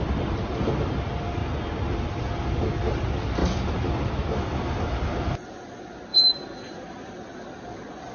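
A commuter train running, heard from inside the carriage as a steady rumble that cuts off suddenly about five seconds in. About a second later a transit-card reader at a fare gate gives one short, high beep.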